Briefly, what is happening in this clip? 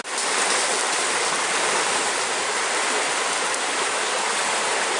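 Fast-flowing muddy stream rushing steadily, a continuous hiss of running water.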